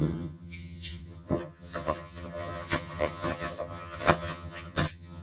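Hands handling a clear plastic blister tray and die-cast toy cars: a scattered series of light plastic clicks and crackles as a car is set into the tray and the next one lifted out.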